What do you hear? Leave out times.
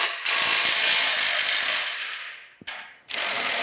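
Cordless impact wrench hammering at the square-head nut of a rusty carriage bolt on the forge's leg bracing. It gives a few short bursts.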